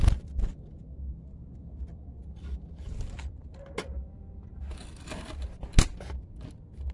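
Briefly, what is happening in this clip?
Wooden-framed wire bird cages being handled: scraping and rattling.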